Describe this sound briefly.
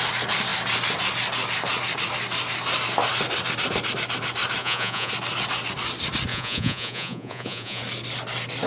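Sandpaper rubbed by hand over a rusty sheet-steel panel from a computer case, a steady gritty hiss of repeated strokes as the rust and corrosion are sanded off.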